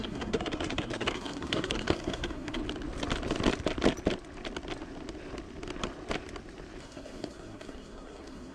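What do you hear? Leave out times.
Electric mountain bike riding down a muddy trail, heard from the bike-mounted camera: tyres in the mud and the bike and chain rattling, with a dense run of small knocks and clicks.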